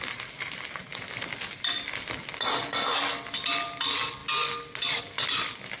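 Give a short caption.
Metal spatula scraping and turning strips of vegetarian mock meat in a hot oiled wok, over a steady sizzle of frying.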